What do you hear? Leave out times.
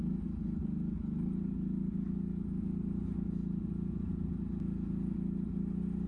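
CF Moto 1000 ATV's V-twin engine running at a fairly steady speed under way.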